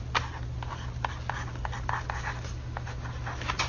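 BIC mechanical pencil writing on the cardboard back of its package: a faint run of short, irregular pencil strokes as a name is written by hand.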